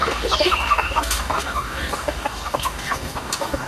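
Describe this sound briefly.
Chickens clucking: a long run of short clucks in quick succession, with a few higher chirps mixed in.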